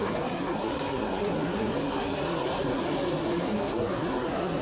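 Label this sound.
wind and surf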